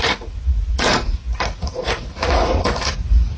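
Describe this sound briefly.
Felt tip of a Stampin' Blends alcohol marker scratching back and forth across vellum cardstock in short stretches of zigzag scribbling, with several sharp clicks and taps in between.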